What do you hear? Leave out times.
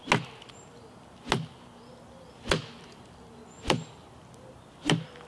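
A large sawn tree trunk's cut face struck over and over with a hand-held implement.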